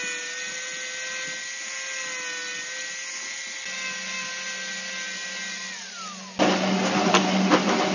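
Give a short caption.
Handheld angle grinder with a sanding disc running steadily with a high whine as it sands the edge of a pine board.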